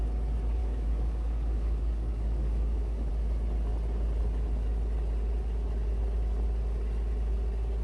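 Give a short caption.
Farm tractor's diesel engine running steadily under load while ploughing stubble.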